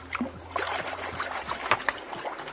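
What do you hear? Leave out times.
Shallow creek water running over stones, with a few sharp clicks of stones knocking together.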